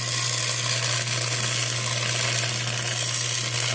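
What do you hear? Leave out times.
Wire-feed (MIG) welder arc crackling steadily while laying a continuous bead on steel.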